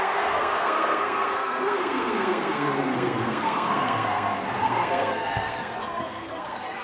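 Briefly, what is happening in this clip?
Basketball dribbled on a hardwood gym court, with the voices of players and spectators echoing in the hall.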